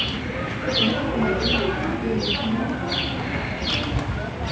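A small bird repeating a short, high, falling chirp about three times every two seconds, over a faint murmur of voices.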